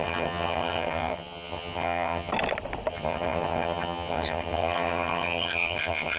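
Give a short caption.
Wind buffeting the microphone and water rushing past the hull of a sailboat under way, a steady rushing noise.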